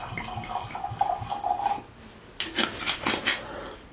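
Fortified fruit wine poured from a bottle into a wine glass: a steady pouring gurgle for about two seconds. After a short pause comes a quick run of clicks and knocks as the bottle is handled and closed.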